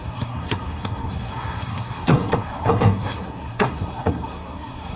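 A series of knocks and clunks from a John Deere Gator utility vehicle's cab as someone climbs in and settles into the seat, the loudest about two seconds in, over a steady low background noise.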